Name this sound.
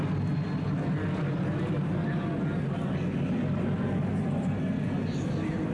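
airplane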